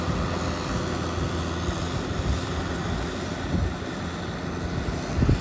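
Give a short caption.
Farm tractor engine running steadily as it tills a flooded rice paddy, under a wash of noise from the mud and water.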